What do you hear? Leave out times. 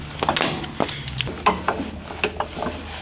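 Scattered clinks and knocks of hand work on an off-road buggy's front suspension and wheel.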